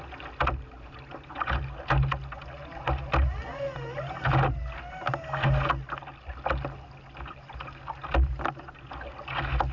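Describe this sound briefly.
Kayak paddle strokes.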